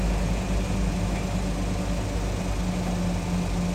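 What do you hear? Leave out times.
Steady hum of an idling car with its air conditioning running.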